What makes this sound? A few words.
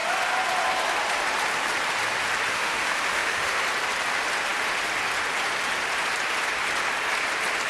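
audience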